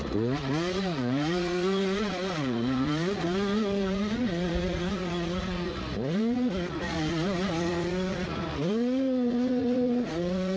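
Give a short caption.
85cc two-stroke motocross bike engine revving hard, its pitch climbing and dropping over and over with throttle and gear changes.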